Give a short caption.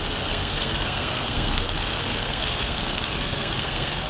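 Steady hiss of water beating on a car windscreen, heavy like rain or spray, with a low rumble underneath.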